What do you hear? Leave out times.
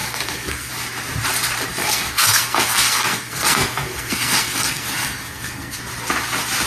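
Crumpled packing paper rustling and crinkling as it is handled and pulled from a package, in irregular crackles.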